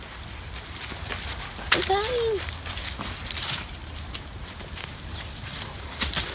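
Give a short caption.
Footsteps crunching and rustling through dry leaves and dirt on a woodland trail.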